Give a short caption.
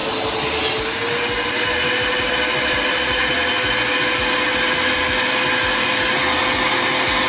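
Vacuum cleaner running steadily with its hose on the valve of a vacuum storage bag, sucking the air out of the clothes-filled bag.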